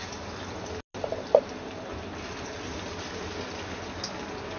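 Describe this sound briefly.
Battered cauliflower pakoda florets deep-frying in hot oil in a kadai.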